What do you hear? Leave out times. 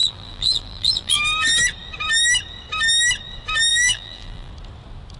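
Bald eagle calling: a few short high chirps.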